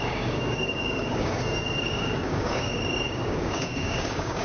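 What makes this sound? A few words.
subway train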